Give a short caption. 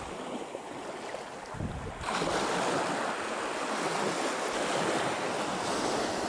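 Small waves washing in over a sandy beach at the water's edge, with wind on the microphone.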